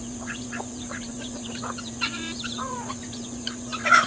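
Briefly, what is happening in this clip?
Mixed poultry flock of chickens, ducks and guinea fowl calling, with many short clucks and chirps overlapping throughout.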